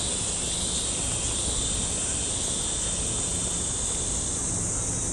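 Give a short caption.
Cicadas singing in a steady, high-pitched chorus.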